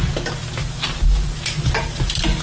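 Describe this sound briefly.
Ratchet wrench clicking as it is swung back and forth on a socket extension, loosening manifold bolts.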